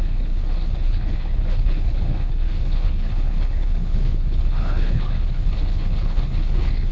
Banqiao, Taiwan - inside the Trains
inside the Trains, Sony PCM D50 + Soundman OKM II